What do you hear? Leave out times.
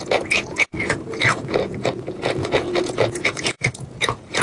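Close-up wet mouth sounds of eating a thick creamy paste: sticky lip smacks, squelching bites and chewing, with many small wet clicks.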